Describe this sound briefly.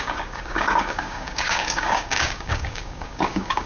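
Hands handling foil-wrapped trading card packs and cards on a table: irregular crinkles, clicks and light taps.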